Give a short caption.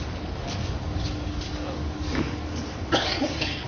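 A 15 HP electric gear motor and its gearbox turning the agitator arms of an RDF drying oven, running with a steady low hum and rumble.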